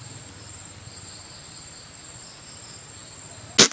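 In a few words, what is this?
gunshot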